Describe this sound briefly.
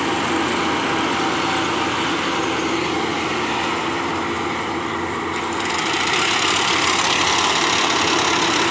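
Yanmar crawler combine harvester running under load as it cuts rice, a steady engine-and-machinery drone.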